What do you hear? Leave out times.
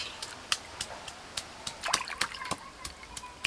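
Whole pomfret fish being washed by hand in a steel bowl of water: water splashing, sloshing and dripping in many short, sharp strokes as the fish are rubbed and lifted.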